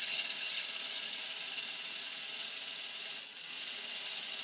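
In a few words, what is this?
motor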